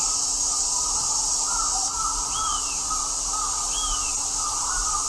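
Crows cawing repeatedly over a steady high hiss, with a thinner, higher rising-and-falling call three times.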